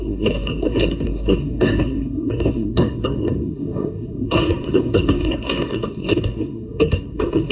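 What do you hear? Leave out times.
Steel coil of a Danish dough whisk clinking and scraping against a mixing bowl as dry flour, sugar and baking powder are whisked together.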